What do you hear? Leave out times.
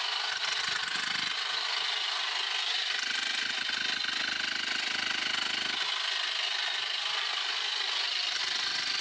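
Handheld power hammer running continuously, its chisel bit hammering into the rock face of a narrow mine tunnel.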